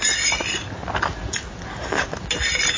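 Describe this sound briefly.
Close-miked chewing and slurping of stir-fried instant noodles, with fork clicks against the plate and teeth.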